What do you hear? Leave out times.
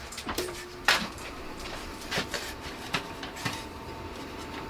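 Clicks and rattles of a power cord's plug being handled and pushed into a wall outlet.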